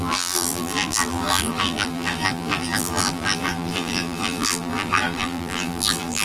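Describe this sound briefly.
Close-miked chewing and wet mouth sounds of someone eating rice, fish and leafy greens by hand: many small, irregular sticky clicks and smacks.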